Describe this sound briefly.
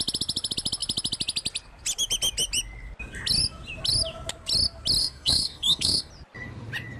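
Songbird tutor recording of harsh, rough calls: fast rattling trills and chattering runs of high-pitched notes.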